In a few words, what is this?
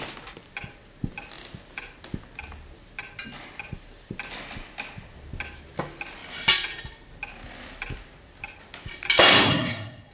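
clock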